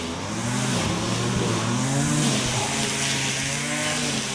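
A motor vehicle accelerating past on the road, its engine note rising and dropping twice and then holding steadier, over tyre and road hiss; loudest in the middle.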